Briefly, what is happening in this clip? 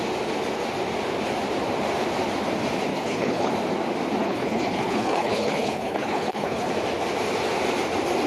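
Vintage R1/R9 subway cars running, heard from inside a car.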